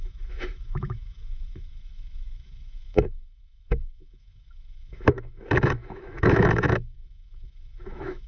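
Muffled underwater sound picked up through a submerged camera: a steady low rumble with a few sharp clicks, and a louder noisy swirl of water movement a little past the middle.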